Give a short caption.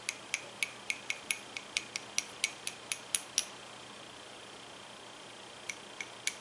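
Two sticks of chalk tapped against each other.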